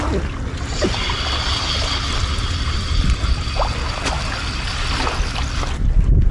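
Outdoor wind noise rumbling on the microphone, with a faint steady high whine through most of it. About six seconds in, the wind buffets the microphone harder in low gusts.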